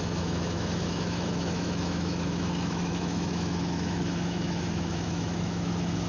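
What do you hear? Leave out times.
Tractor-driven Gautam groundnut thresher running steadily under load, a continuous mechanical hum of engine and threshing machinery with a broad rushing noise from its blower and shaking sieves.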